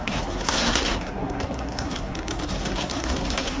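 Aluminium foil being peeled back and crinkled off a cake: a dense run of crackles, loudest just before a second in.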